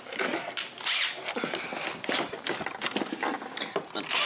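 Ryobi One+ 18-volt cordless drill/driver backing wood screws out of a table leg's corner block in short runs, with sharp clicks and knocks from the bit and the wood.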